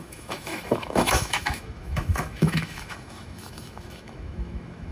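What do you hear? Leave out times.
Plastic food trays and a clear plastic clamshell pack being handled and moved on a table.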